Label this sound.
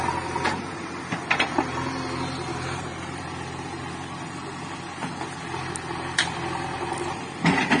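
backhoe loader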